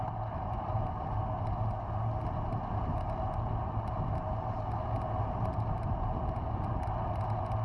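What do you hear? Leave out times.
Steady ride noise from a camera mounted on a bicycle's handlebars: wind and tyres rolling on a rough, poorly surfaced cycle path, with scattered small knocks from bumps.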